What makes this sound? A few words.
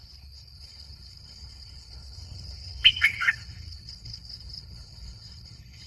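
bulbul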